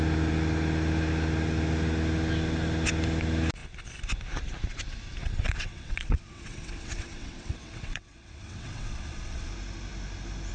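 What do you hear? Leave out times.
Cessna 172's piston engine and propeller droning steadily.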